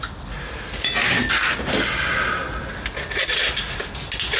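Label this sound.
coil spring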